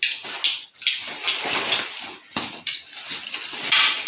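Potato chips being bitten and crunched, an irregular crackle of short bites, with a sharp click just before the end.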